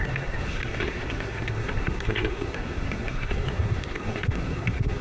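Wind buffeting an action camera's microphone in low rumbling gusts, with many small irregular taps of raindrops hitting the camera housing.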